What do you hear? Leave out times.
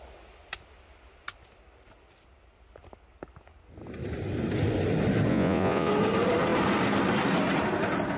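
A 7½-inch gauge snowplow train passes close by, running over the rails with snow spraying off the plow.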